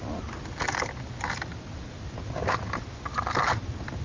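Hard plastic lures and a plastic tackle box clicking and rattling as a hand sorts through them: a few separate clicks, with the sharpest one near the end.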